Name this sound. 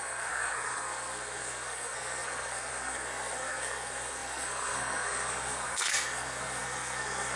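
air rifle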